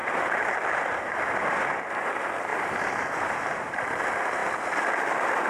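Steady rushing noise of wind over a helmet-mounted camera mixed with skis sliding and scraping on packed snow, as the wearer skis downhill.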